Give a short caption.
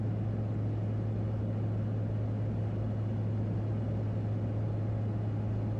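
Engine and propeller of a high-wing light aircraft in cruise, heard inside the cabin: a loud, steady low drone that does not change.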